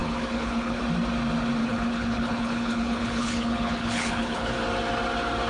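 Commercial display mini fridge's refrigeration unit running: a steady hum with several steady tones, plus a couple of faint ticks about midway.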